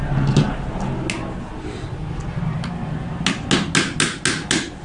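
Light tapping with the back of a pair of pliers on a screwdriver used as a drift, driving a retaining shaft out of a BMW door handle: two single taps, then a quick run of about six taps about four a second near the end.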